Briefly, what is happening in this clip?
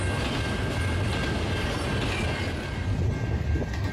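Double-stack intermodal freight train rolling past close by: a continuous rumble of container cars on the rails.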